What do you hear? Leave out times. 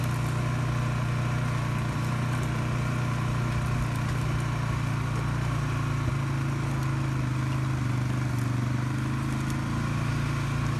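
Polaris Sportsman 570 ATV's single-cylinder engine running steadily at low trail speed.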